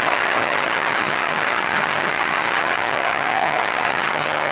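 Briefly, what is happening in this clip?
Large concert audience applauding steadily throughout a curtain call, with scattered cheers and whistles.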